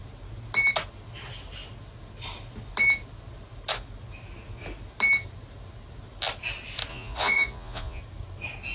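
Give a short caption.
Brushless motor of a ZOHD MK2 30A ESC setup emitting the ESC's status beeps.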